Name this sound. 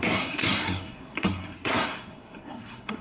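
wood knocking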